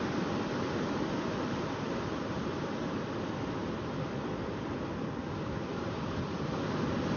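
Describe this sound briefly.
Pacific Ocean surf washing onto a sandy, rocky beach.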